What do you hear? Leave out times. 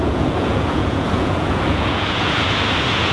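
Heavy sea surf breaking against a stone seawall at high tide and washing back over shingle, a continuous loud wash of water with wind buffeting the microphone.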